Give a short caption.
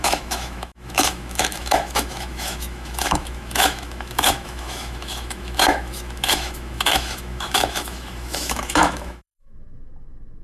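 Chef's knife slicing grilled pork on a wooden cutting board.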